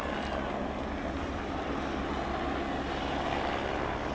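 Helicopter hovering overhead, a steady engine and rotor drone.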